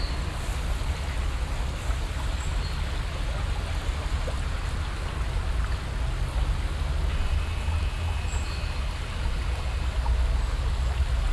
refrath, stadtpark, holzbrücke - refrath, stadtpark, holzbrücke
morgens auf holzbrücke in kleinem stadtpark, fahrradfahrer und fussgänger überquerungen
soundmap nrw - social ambiences - sound in public spaces - in & outdoor nearfield recordings